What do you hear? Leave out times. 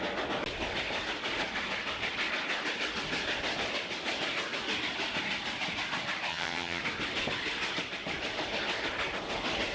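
Narrow-gauge passenger cars rolling over the rails, a steady clatter and rattle of wheels and car bodies.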